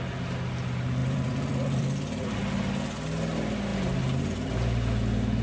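Range Rover Classic engine working hard as it drives through a deep muddy water hole, its pitch dropping and rising as the throttle is worked. Water sloshes and splashes around the wheels.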